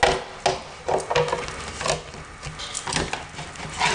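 Sizzix Big Shot die-cutting and embossing machine being cranked, its plates and embossing folder passing through the rollers with a series of irregular clicks and knocks.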